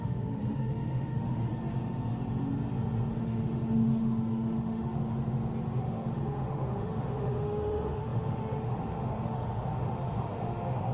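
Cabin sound of a Kawasaki C151 metro train with GTO-VVVF traction equipment running in a tunnel: a steady low rumble from the wheels and running gear, with faint motor-inverter tones slowly rising in pitch as the train picks up speed.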